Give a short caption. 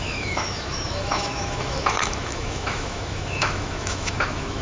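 Light metallic clicks and taps of gears and shafts being handled and seated into the aluminium housing of a John Deere JS63C self-drive gearbox, a few sharp ones at irregular intervals.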